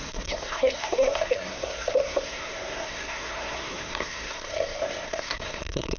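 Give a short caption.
Buttermilk and soft butter grains poured from a bowl into a metal sieve, trickling and dripping through the mesh, with a few sharp clicks.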